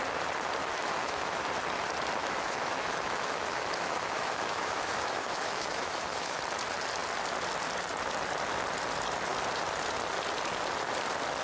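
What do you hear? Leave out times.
Heavy rain falling steadily, a dense even hiss that does not let up.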